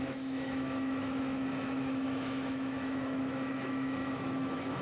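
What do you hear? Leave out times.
Single-screw PS extruder running steadily: a constant machine drone with a strong low hum and several fainter high whining tones above it.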